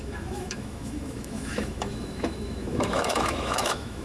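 A domestic sewing machine runs a short quick burst of stitches about three seconds in, stitching silk ribbon to hooped fabric. Before that it is mostly quiet, with a sharp click at the start and a few light clicks.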